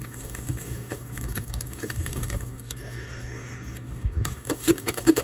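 Cotton and a fingertip rubbing polish into a styrene model-kit wing: faint scuffing at first, then from about five seconds in a quick run of short rubbing strokes, around nine a second.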